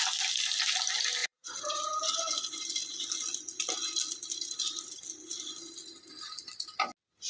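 Lachha paratha sizzling in ghee on a flat iron tava over low heat, a soft crackling hiss with fine pops. The sound cuts out abruptly twice.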